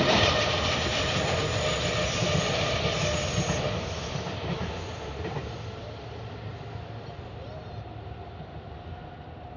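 Container wagons of a JR Freight train rolling past on the rails, the running noise fading steadily as the train moves away. A thin high tone dies out about seven and a half seconds in.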